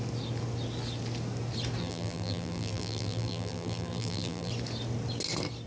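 Cable cutter jaws worked around the thick rubber jacket of 4/0 welding cable to score it for stripping, giving soft scraping and creaking, then one sharp snap about five seconds in.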